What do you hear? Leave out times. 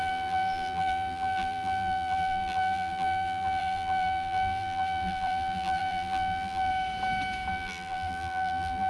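A level crossing warning alarm sounds one steady high tone without a break.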